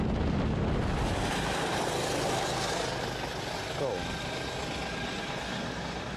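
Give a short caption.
Go-kart engine running at speed with wind noise on an onboard camera.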